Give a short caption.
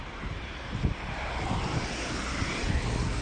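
Cars passing on a wet road, their tyres hissing in a swell that rises and fades, with wind buffeting the microphone.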